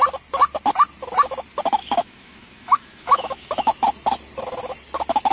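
White-breasted waterhen calling: a fast series of short, repeated notes that breaks off for about a second halfway through, then starts again.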